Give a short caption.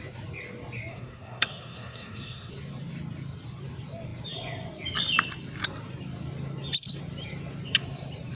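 A young wild-caught jongkangan in moult calling.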